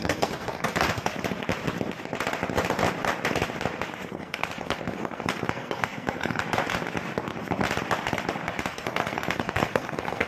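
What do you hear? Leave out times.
Dense, continuous crackling and popping that starts and cuts off abruptly.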